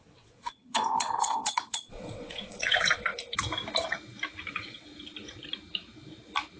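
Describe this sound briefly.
Drink-making sounds: sharp glass clinks and liquid splashing and pouring into glass jars.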